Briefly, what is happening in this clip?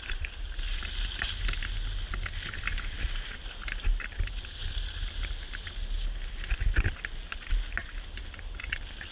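Skis sliding over packed snow with a steady hiss, over a low wind rumble on the camera microphone.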